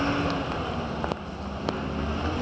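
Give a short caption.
Car engines revving up and down as vehicles push through deep floodwater, over a constant wash of water and rain.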